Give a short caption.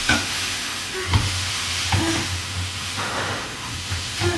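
Noodles sizzling as they fry in a wok on a gas stove, stirred with a spatula that knocks and scrapes against the pan now and then.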